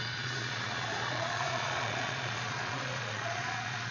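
Electric hair clippers running with a steady buzz during a haircut.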